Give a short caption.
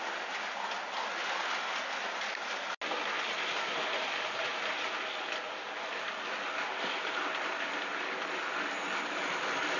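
Model trains running on a layout's track, a steady rolling wheel-and-motor noise with little deep bass.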